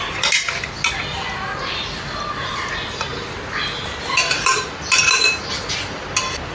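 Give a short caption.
A steel spoon clinking and scraping against a metal pressure cooker pot as cooked chicken curry is served out.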